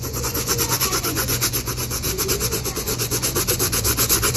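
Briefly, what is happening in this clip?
Colored pencil shading back and forth on sketchbook paper.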